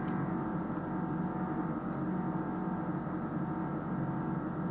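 Steady background hum made of several held tones, with no other sound events: room tone.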